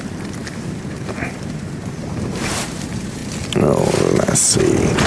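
Rain pattering steadily on a Cuben fibre tarp shelter. About three and a half seconds in, a louder stretch of low voice comes in.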